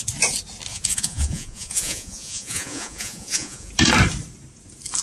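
Kitchen knife cutting into an avocado held in the hand, with faint scraping and handling noises and one brief louder knock about three and a half seconds in.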